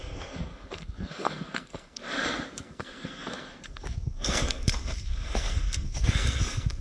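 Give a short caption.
Footfalls of a runner climbing a steep dirt trail strewn with leaves and bark, as a run of short crunching strikes over a steady low rumble.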